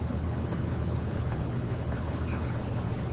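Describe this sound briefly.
River ferry's engine running with a steady low drone, under a constant rushing noise of water and wind on the open deck.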